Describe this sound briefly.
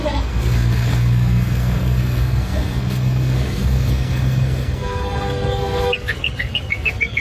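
Roadside traffic: a vehicle engine running with a steady low rumble.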